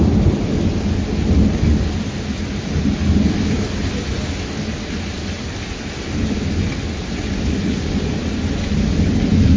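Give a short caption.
Heavy rain falling steadily in a thunderstorm.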